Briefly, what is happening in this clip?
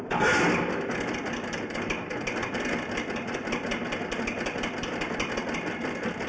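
Drain-cleaning machine running, its spinning cable rattling and clattering against sand packed in the sewer line.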